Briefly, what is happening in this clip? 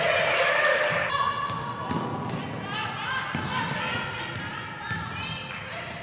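Live basketball game sound in a large gym: a basketball bouncing on the hardwood court amid indistinct shouts and calls from players, coaches and the bench.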